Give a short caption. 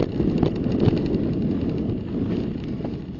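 Mountain bike riding over a dirt trail: a steady rumble of wind buffeting the handlebar-mounted camera's microphone.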